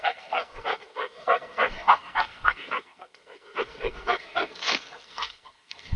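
A dog panting rapidly and close, about three breaths a second, with a short pause midway. A low thump comes near the end.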